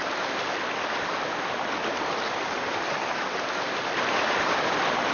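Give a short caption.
Shallow rocky stream rushing steadily over stones, with splashes of someone wading through it.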